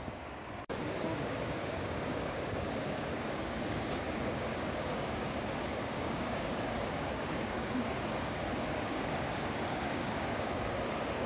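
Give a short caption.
Steady rush of Elk Creek's falling and running water, a constant noisy hiss.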